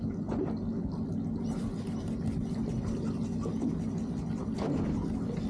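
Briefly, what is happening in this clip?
Water sloshing and lapping against the hull of a small boat, over a steady low hum.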